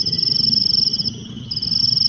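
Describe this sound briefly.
Night ambience of insects trilling in long, high phrases broken by short gaps, over a steadier high hum.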